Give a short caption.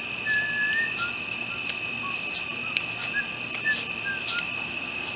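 A steady, high-pitched trilling of night crickets, with short chirping bird calls scattered over it and a few faint clicks.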